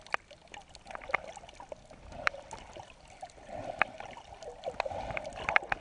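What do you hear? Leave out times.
Water sloshing and gurgling as heard underwater through a GoPro's waterproof housing, a muffled rushing that swells and fades, with many sharp clicks and a few louder knocks.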